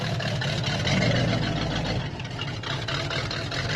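Chevrolet Corvette C3's V8 running at low speed, a steady low exhaust note as the car pulls past and away, swelling a little about a second in.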